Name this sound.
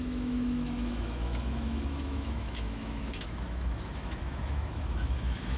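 road traffic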